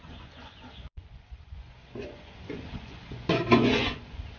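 Hands working chicken intestines in a water-filled metal basin, with wet handling and splashing noise. About three and a half seconds in comes a loud, harsh call from poultry lasting under a second.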